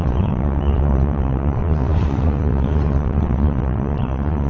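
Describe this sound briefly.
Steady low rumble of wind on the microphone, with a few faint clicks.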